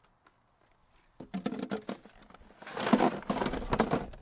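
Soda cans and a cardboard 12-pack box being packed into a cooler: a few knocks and clinks, then a loud stretch of cardboard rustling and scraping about three seconds in.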